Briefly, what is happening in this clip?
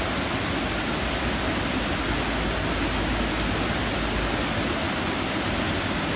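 Waterfall: water pouring down a man-made stepped cascade of stone blocks, a steady, dense rush that does not change.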